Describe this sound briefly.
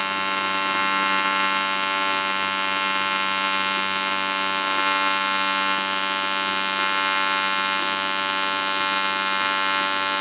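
AC TIG welding arc on aluminium alloy, buzzing steadily as a bead is laid with filler rod.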